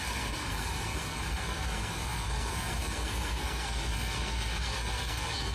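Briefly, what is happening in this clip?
Open-air ambience: a steady low rumble that wavers in loudness, over a faint even hiss from the spraying jets of a pond fountain.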